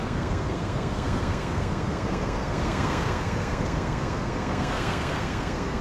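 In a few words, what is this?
surf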